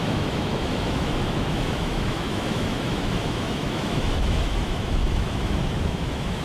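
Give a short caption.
Heavy storm surf breaking against a concrete sea wall, a continuous rushing wash of churning water, with strong wind buffeting the microphone as a deep rumble.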